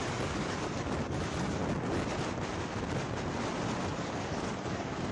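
Wind gusting at over 50 mph, buffeting the microphone: a loud, unbroken rushing noise.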